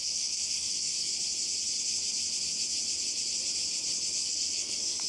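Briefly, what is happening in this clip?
A dense chorus of cicadas, a steady high-pitched buzzing without a break.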